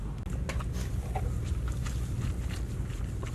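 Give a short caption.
Hands tearing tufts of grass out of dry, hard soil: scattered sharp crackles and crunches over a low steady rumble.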